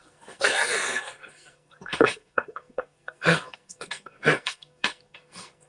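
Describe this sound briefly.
A man's breathy laughter.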